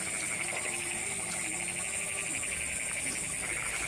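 Night chorus of insects and frogs: a rapidly pulsing trill and a steady high-pitched buzz.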